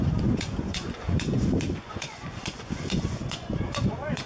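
A copper-headed camping hammer driving a tent peg for a guy line into hard ground: about ten even strikes, a little over two a second.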